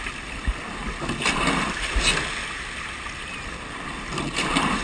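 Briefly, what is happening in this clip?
Rowing eight under way at a steady warm-up rate.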